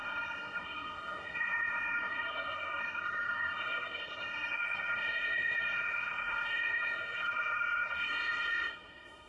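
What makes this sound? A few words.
siren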